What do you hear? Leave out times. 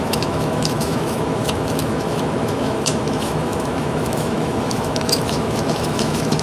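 Light clicks and ticks of a small screwdriver and plastic parts being handled as the circuit board is fitted and screwed back into a LeapFrog Tag reading pen, four clicks sharper than the rest, over a faint steady hum.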